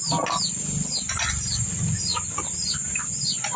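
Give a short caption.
Hands washing cut brinjal pieces in steel bowls of water, with short clinks and knocks of steel dishes.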